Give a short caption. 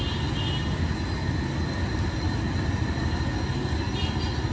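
Street-stall egg cooking: a steady low rumble under a run of sharp metallic clicks and scrapes from a spatula working on a hot griddle.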